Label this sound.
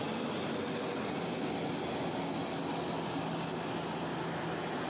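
road traffic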